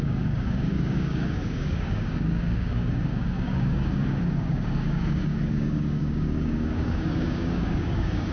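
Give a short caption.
Busy street traffic: the engines of passing road vehicles running in a steady, continuous rumble.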